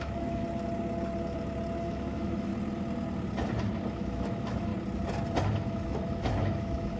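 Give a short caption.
Diesel engines of a telehandler and a feed mixer wagon running steadily, with a constant hum.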